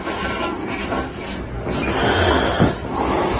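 A person breathing close to the microphone, with two long breaths in the second half and a click about two and a half seconds in.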